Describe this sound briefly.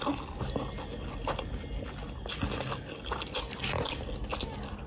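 A person eating hot dry noodles dressed in sesame paste: several short, sharp slurps as noodles are drawn into the mouth, with wet chewing between them.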